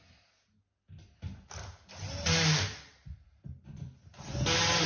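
Handheld power drill run in two bursts of about a second each, its motor pitch rising and falling, after a brief blip of the trigger.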